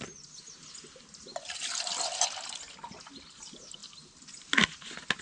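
Water poured from a plastic Nalgene bottle into a small metal camping pot, trickling and splashing, with a few light clinks and a sharp knock near the end.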